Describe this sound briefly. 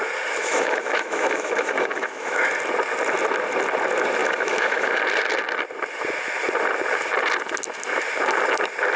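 Blizzard wind rushing steadily, with many sharp crackles and pops as gusts buffet the microphone.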